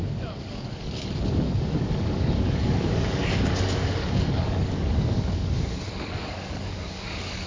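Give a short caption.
Wind rumbling on the microphone during a chairlift ride.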